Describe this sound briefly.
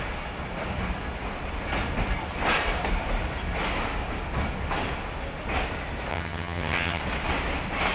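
Pakistan Railways passenger coach rolling slowly out of the station, heard from the coach itself: a steady rumble and rattle with irregular sharp clanks as the wheels pass over rail joints.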